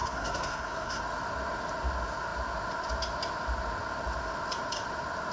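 Small kitchen knife peeling a raw potato by hand: faint, irregular little clicks and scrapes as the blade cuts through the skin, over a steady faint hum.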